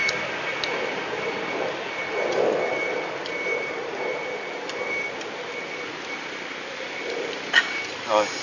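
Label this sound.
vehicle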